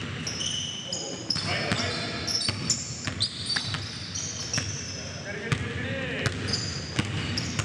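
A basketball being dribbled on a gym floor, its bounces ringing in a large hall, with many short, high-pitched sneaker squeaks as players cut and defend.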